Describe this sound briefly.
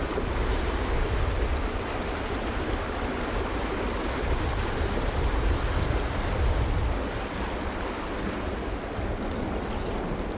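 Rushing river water churning over and around rocks, a steady loud wash, with wind rumbling on the microphone.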